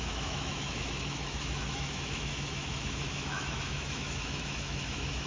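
Steady outdoor wash of rain and floodwater noise, with a low, steady mechanical hum underneath.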